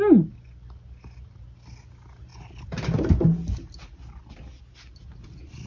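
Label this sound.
cat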